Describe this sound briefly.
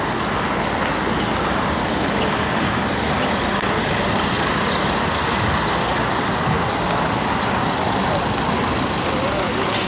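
Steady city street traffic noise.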